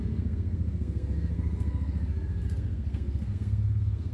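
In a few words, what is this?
engine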